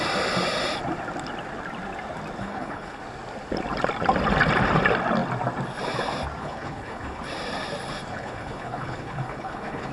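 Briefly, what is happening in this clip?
Scuba diver breathing through a regulator underwater.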